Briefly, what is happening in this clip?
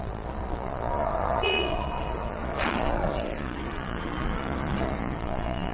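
Steady city street traffic noise.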